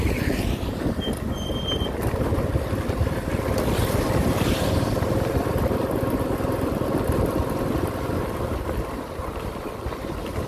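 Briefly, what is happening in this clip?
Wind buffeting the microphone over a motorbike's engine running steadily as it rides along a rough dirt road.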